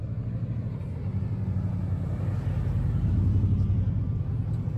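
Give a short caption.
Toyota Tundra pickup truck driving up a dirt road and passing close by: engine running, with tyre noise on the loose gravel.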